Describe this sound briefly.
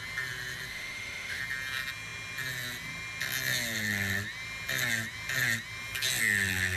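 Dremel rotary tool with a cut-off wheel running and cutting notches into the brittle plastic coupling of a coolant hose tee.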